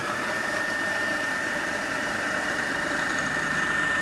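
Magimix Cook Expert food processor motor running at speed, its blade chopping onions, garlic and spices in the bowl: a steady mechanical rush with a high whine.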